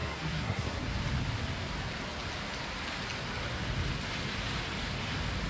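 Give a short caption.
Heavy rain falling steadily, with a low rumble underneath for the first two-thirds and a few brief high chirps.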